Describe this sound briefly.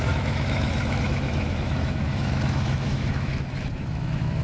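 The radial piston engines of a vintage twin-engine propeller aircraft running at low taxiing power: a steady, deep, throbbing drone.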